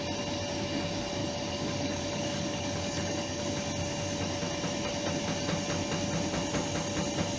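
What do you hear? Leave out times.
Train running along the track, heard from inside the front of the train.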